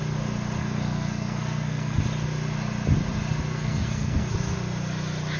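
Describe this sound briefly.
A motor running steadily with a low, even hum.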